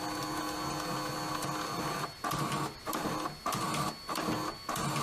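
Creality Hi 3D printer and its CFS filament system running quietly. A steady whir with fixed tones gives way, a little over two seconds in, to short stop-start motor bursts, roughly two a second.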